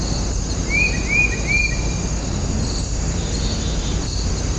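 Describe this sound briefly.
Summer woodland ambience: a steady high-pitched trill with a regular repeating chirp.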